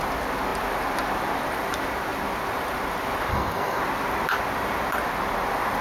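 Yellow Labrador puppy chewing a chicken leg bone: faint clicks of teeth on bone, then two sharp, louder clicks a little more than half a second apart, over a steady background hiss.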